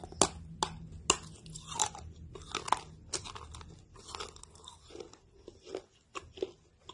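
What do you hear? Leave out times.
Close-miked crunching and chewing of a crisp snack chip: a dense run of sharp crackles as it is bitten and chewed, with louder crunches now and then.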